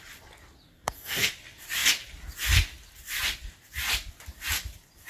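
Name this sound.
broom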